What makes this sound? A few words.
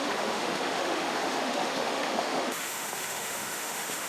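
spring water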